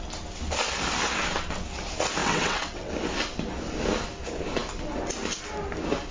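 Crunching of fluffy freezer frost being bitten and chewed close to the microphone: a dense, irregular crackle with a louder crunch about half a second in.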